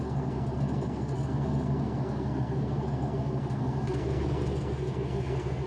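The 454 (7.4 L) big-block V8 of a 1998 GMC K3500 idling steadily through a freshly installed 3-inch mandrel-bent dual exhaust with an H-pipe and aftermarket mufflers: a pretty good exhaust note.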